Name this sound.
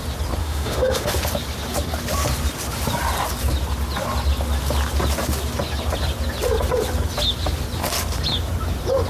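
ambience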